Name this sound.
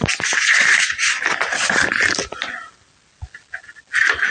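paper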